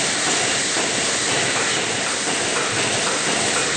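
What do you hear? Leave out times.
Milking machine running in a milking parlour: a loud, steady hiss and rush of air from the vacuum system and the milking units on the cows.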